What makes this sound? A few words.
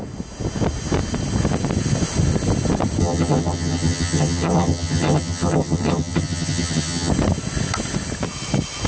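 wind noise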